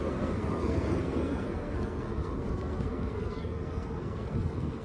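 Steady low rumble of street traffic, with wind on the microphone.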